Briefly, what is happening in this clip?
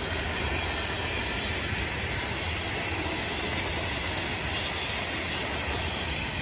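A long Florida East Coast Railway freight train rolling past, a string of refrigerated boxcars and double-stacked intermodal container cars. It makes a steady, loud, deep rumble and rattle of steel wheels on the rails that goes on unbroken.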